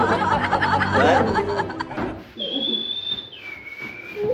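Young men laughing and chuckling, then about halfway through a whistle of two held notes, a high one for about a second and then a lower one.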